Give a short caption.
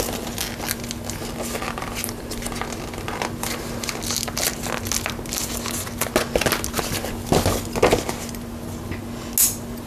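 Paper mailer envelope being torn open along its tear strip and handled, with scattered tearing, crinkling and rustling.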